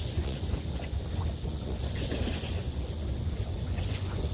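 Wind rumbling on the microphone outdoors, with a steady high-pitched hiss running underneath; no distinct events.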